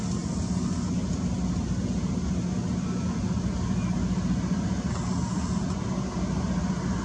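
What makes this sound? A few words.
engine hum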